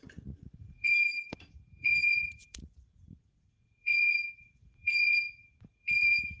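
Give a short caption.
Fire alarm chimes sounding.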